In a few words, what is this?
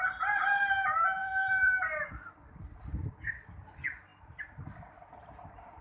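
chicken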